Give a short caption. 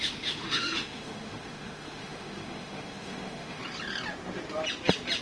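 Rose-ringed parakeets chattering.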